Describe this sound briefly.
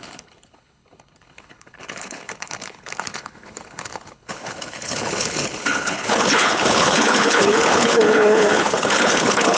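Lump charcoal poured from a bag into a metal grill firebox, the lumps clattering against the metal and each other.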